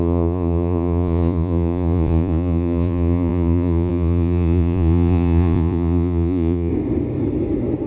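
Fighter jet engines running: a steady, loud low rumble with a slight swell near the middle.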